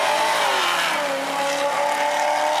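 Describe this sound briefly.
A pickup truck and a Corvette launching side by side down a drag strip: the engines rev at the line.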